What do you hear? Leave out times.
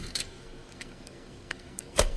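Scattered clicks, taps and short scrapes of fingers working at a tight-fitting cardboard trading-card box that won't open.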